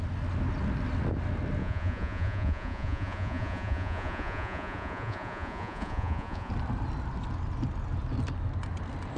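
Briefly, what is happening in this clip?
Steady outdoor road and traffic noise.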